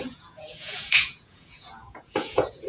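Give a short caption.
Long screwdriver backing screws out of the metal top cover of an MA McLelland GE-62 graphic equaliser: scattered light clicks and scrapes of the bit in the screw heads.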